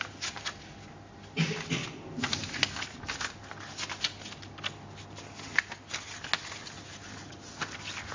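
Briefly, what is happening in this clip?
Pages of a small paper instruction booklet being turned one after another by hand, with dry paper rustling and crisp little snaps as each leaf flips over.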